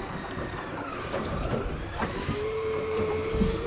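Electric deep-drop fishing reel winding line up with a fish on: a steady motor whine that gets stronger and rises slightly in pitch in the second half, with a few light knocks.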